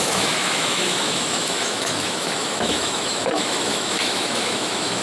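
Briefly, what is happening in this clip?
Chicken simmering in a wok of broth, a steady bubbling hiss, with several sharp clanks and knocks as the metal wok is handled and set on a wooden table.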